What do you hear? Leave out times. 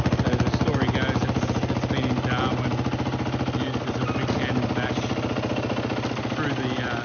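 Yamaha WR450F single-cylinder four-stroke engine idling steadily.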